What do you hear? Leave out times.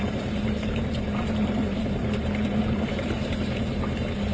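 Outboard motor running steadily at low speed, a constant even hum with no change in pitch.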